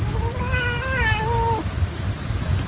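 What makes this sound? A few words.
kitten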